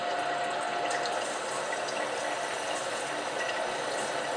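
Allied High Tech M-Prep 3 grinder/polisher running, with its water lubricant stream running steadily onto the spinning sandpaper-covered platen. A steady tone is heard with it until about one and a half seconds in.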